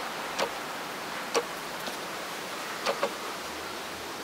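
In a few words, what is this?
ambience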